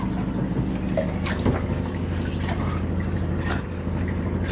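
Tap water running into a rice-cooker pot while rice is washed by hand, with irregular splashing and sloshing as the hand stirs the grains. A steady low hum sits underneath.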